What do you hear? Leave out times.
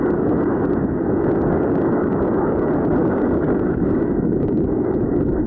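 Wind buffeting the microphone.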